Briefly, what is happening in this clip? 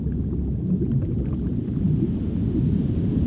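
Deep underwater rumble with faint bubbling and gurgling, slowly growing louder.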